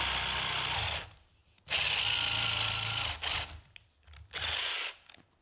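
Power drill boring screw holes into a wooden stool rail, running in three bursts: two of over a second each, then a shorter one. A short thump comes near the end.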